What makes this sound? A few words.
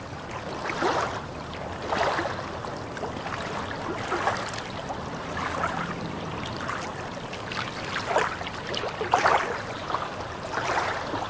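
waves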